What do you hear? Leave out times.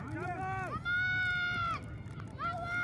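Several high-pitched voices shouting encouragement to soccer players, overlapping.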